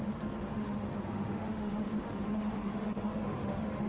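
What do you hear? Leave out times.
A steady, even machine hum with a hiss underneath.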